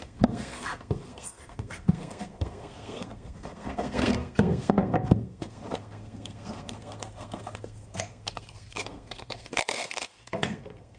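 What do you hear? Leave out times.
Clear packing tape being pulled off the roll and rubbed down onto a wooden board: irregular scraping and crackling with several brief, louder rips of tape coming off the roll.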